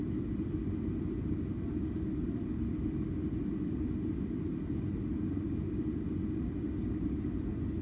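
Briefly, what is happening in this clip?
Boeing 757-300 with Rolls-Royce RB211 engines on the ground, a steady low noise that neither rises nor falls, with a faint steady tone above it.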